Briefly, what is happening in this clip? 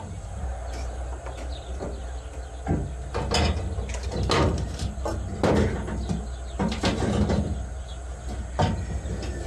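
Irregular knocks and clicks of objects being handled over a low steady rumble.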